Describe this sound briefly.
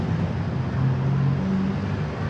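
Steady road traffic rumble.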